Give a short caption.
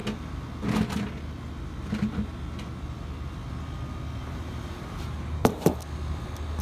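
A steady low outdoor rumble, with no thunder heard.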